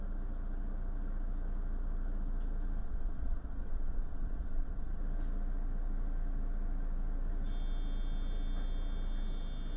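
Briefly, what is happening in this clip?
Diesel engine of a Mercedes-Benz Citaro city bus running at a standstill, heard from behind the bus as a steady hum.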